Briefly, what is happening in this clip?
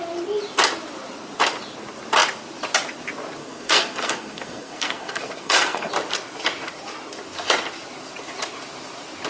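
Sulcata tortoise grazing on lawn grass.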